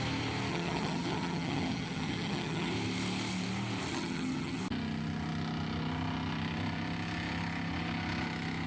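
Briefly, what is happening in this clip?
Lifted pickup truck's engine revving hard as it drives through a mud bog pit, its pitch climbing and falling.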